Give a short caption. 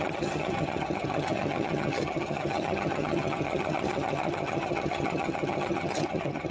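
Small boat engine running steadily at an even speed, a fast continuous chug.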